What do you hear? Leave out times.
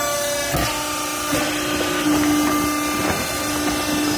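Hydraulic power unit of a vertical used-clothes baler running with a steady hum while the press plate compresses the load.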